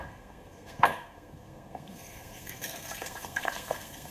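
Two sharp knocks of a stainless steel pot being handled at the sink in the first second. From about halfway a kitchen tap runs into a metal bowl as watercress is rinsed, with splashing and dripping.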